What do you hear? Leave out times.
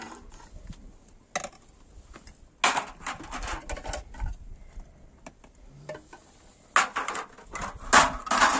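Intermittent cooking handling noises in short separate bursts: crinkling, tearing and light clatter of pots and utensils.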